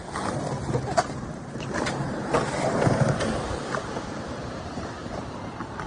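Skateboard wheels rolling over concrete, a steady low rumble, with a sharp click at the start and another about a second in.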